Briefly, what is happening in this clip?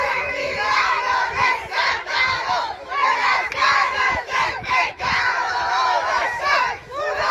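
A crowd of children and adults shouting and cheering together, many voices at once, rising and falling in waves.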